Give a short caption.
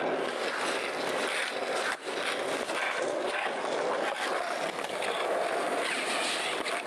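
Skateboard wheels rolling over rough concrete, a steady rushing grind, with a few short clacks of the board.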